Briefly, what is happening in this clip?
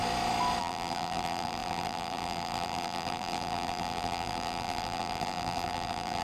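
The electric hydraulic pump of a concrete compression testing machine runs steadily with a constant whine as it drives the ram and the load on a concrete cylinder keeps rising.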